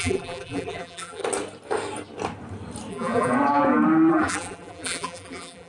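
A person eating with his hands: wet chewing and lip-smacking clicks. About three seconds in comes a loud, low, drawn-out moan lasting just over a second, rising then falling in pitch.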